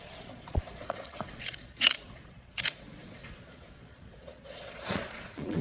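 Close-up mouth sounds of drinking through a straw from a foam cup: sips with a few sharp wet clicks. Near the end the cup is set down on the table with a soft thud.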